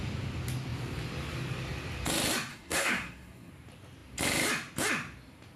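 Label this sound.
impact wrench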